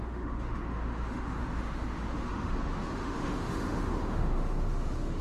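Steady wind and road noise on the microphone during a bicycle ride on a road, with a low rumble that grows a little louder near the end.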